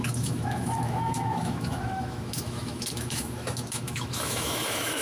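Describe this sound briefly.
Balut eggshell cracking and peeling under fingertips in small, scattered clicks.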